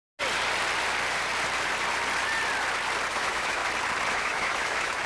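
An audience applauding steadily, with one short whistle about halfway through. The applause comes in abruptly after half a second of dead silence.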